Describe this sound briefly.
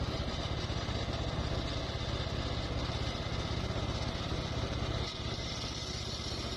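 Homemade table circular saw ripping timber: the blade cuts steadily through the wood over the drone of the saw's drive running continuously.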